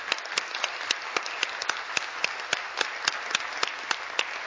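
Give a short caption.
Members of a legislative chamber applauding: a steady round of clapping from a group, with single sharp claps standing out.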